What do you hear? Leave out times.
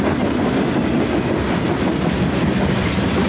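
Freight cars of a mixed freight train (tank cars and covered hoppers) rolling past at close range: a steady rumble of steel wheels on rail with clacking over the rail joints and a steady low drone underneath.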